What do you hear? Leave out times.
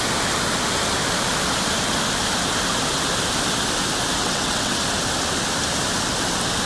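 A small babbling brook.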